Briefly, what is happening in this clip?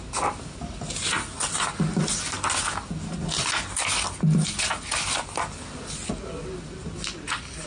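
Paper index cards being picked up, slid across a wooden tabletop and stacked.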